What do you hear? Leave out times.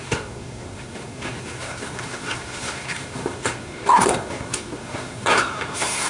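A few clicks.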